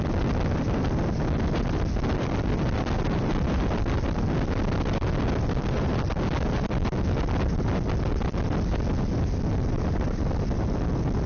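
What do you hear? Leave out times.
Motorboat running at speed, heard from on board, with wind buffeting the microphone and the churn of its wake; a loud, steady rush throughout.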